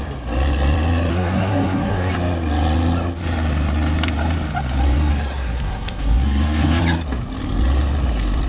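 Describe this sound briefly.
Caterpillar D6R XL crawler bulldozer's diesel engine working under load as it pushes brush and soil, its pitch rising and falling with the work.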